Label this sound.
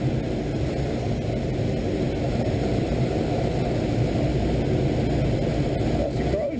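glider landing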